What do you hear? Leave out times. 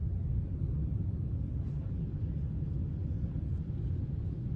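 Steady low rumble of a Boeing 747-8 airliner in flight: engine and airflow noise heard from inside the passenger cabin.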